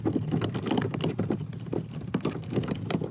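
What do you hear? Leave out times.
Irregular clicks, taps and rustling as Romex cable is worked through the plastic strain relief of a 30 amp RV inlet plug, the cable and the plastic housing knocking and scraping against each other.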